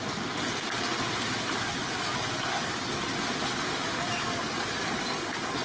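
Steady hiss of background noise, with a few faint clicks scattered through it.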